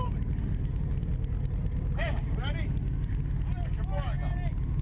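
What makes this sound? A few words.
car engine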